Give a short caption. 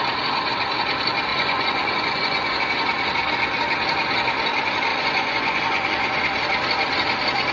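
OO gauge model train running on the layout.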